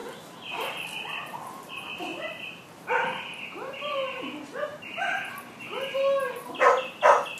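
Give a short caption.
A dog barking in short runs of several quick barks, with pauses between runs.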